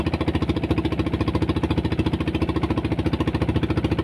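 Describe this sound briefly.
Small fishing boat's engine running steadily under way, a fast, even pulsing drone.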